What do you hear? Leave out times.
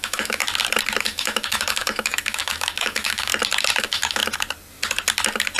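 Fast, continuous typing on an NK65 Milkshake Edition mechanical keyboard: NK_ Silk Yellow linear switches, factory-lubed, under PBT Cherry-profile keycaps, in a polycarbonate case with an aluminium plate. A dense stream of keystroke clicks with a few brief pauses.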